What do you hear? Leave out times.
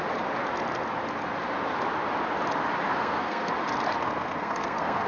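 Steady outdoor background noise: an even hiss with scattered faint ticks, with no single sound standing out.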